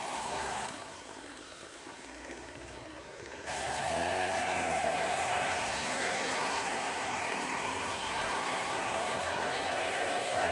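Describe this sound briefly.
27cc Troy-Bilt weed eater two-stroke engine running under way, driving the bike's rear tire through a socket pressed against it, its pitch rising and falling with the throttle. The engine is one the owner says badly needs a tune.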